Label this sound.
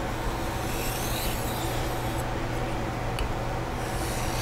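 knife sharpening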